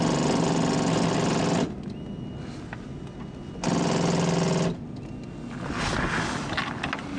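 Honda GL1800 Gold Wing's starter system clattering rapidly for about two seconds, then again for about a second after a pause, on a worn-out five-year-old battery too weak to crank the engine. A few sharp clicks follow near the end.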